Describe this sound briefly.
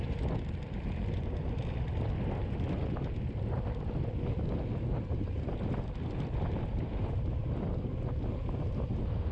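Wind buffeting the microphone of a camera on a mountain bike in motion, a steady low rumble, over the noise of the tyres rolling on a dirt road.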